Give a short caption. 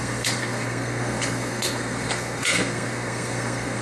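Scattered light clicks and taps from small plastic fittings and tools being handled on a workbench, about six in all.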